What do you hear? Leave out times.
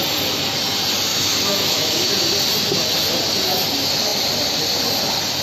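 Steady hiss of running machinery, unchanging throughout.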